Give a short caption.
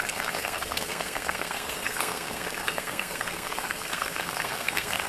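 Watery mustard-poppy curry gravy boiling hard in a metal kadai, after water has been added to the spiced paste: a steady, dense bubbling with many small pops.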